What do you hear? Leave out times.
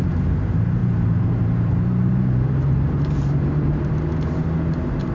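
Honda Fit Hybrid's petrol engine pulling uphill through an aftermarket Kakimoto muffler, with road noise under it.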